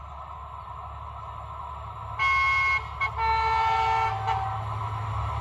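Approaching freight locomotive sounding its horn about two and a half seconds in: a short chord, then after a brief break a longer, lower-pitched chord. Under it, the rumble of the train grows louder as it nears.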